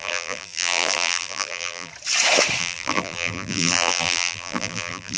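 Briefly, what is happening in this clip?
Metal bucket scooping muddy water from a shallow pool and tipping it out.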